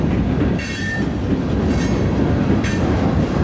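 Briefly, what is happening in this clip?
Freight cars of a Norfolk Southern manifest train rolling past (covered hoppers, a tank car, gondolas): a steady din of steel wheels on rail.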